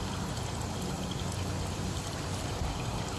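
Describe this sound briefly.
Water in a swimming pool trickling and lapping steadily, with a low steady hum underneath.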